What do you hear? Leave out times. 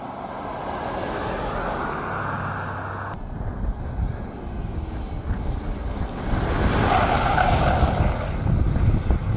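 2014 Range Rover Sport driving past.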